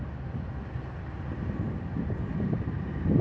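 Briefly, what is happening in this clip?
Norfolk Southern diesel locomotives approaching at slow yard speed: a low rumble that builds gradually.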